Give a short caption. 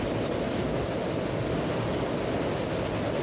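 Loud, steady rush of whitewater rapids churning around an open canoe, heard close up, with wind buffeting the microphone.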